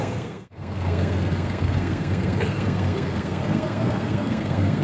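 Bus engines idling, a steady low drone over the bustle of the terminal. The sound cuts out for an instant less than a second in, then resumes.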